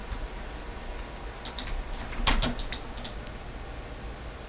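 Computer mouse button clicks, a few at a time in small clusters, with a heavier knock about two and a half seconds in.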